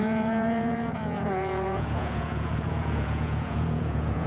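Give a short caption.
Rally car engine at full throttle as the car accelerates away, pitch climbing.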